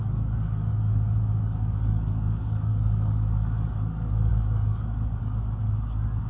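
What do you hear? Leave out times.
Steady low mechanical hum, like an engine or motor running without a break.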